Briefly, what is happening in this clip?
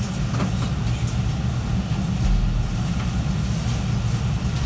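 Steady low rumble of a JR 313-series electric train, heard from inside the car, with a few faint clicks.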